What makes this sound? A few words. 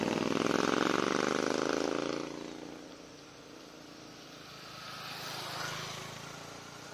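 motorcycle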